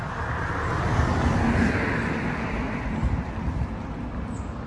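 A car driving past, its tyre and engine noise rising to a peak about two seconds in and then fading away.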